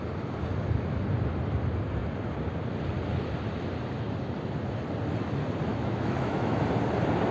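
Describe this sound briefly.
Sea surf washing in on a flat sandy beach.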